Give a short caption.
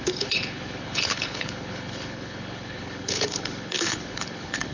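Caterpillar work boot stomping glass jars and bottles inside a plastic bag on asphalt: sharp crunches and clinks of breaking glass.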